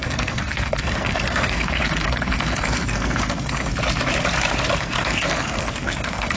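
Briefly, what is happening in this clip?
Mute swan cygnets dabbling at the water surface, their bills sifting and slurping water: a continuous wet splashing with many small clicks.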